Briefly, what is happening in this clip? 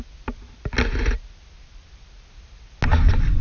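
A few small clicks and a short rustle inside a parked Jeep's cab.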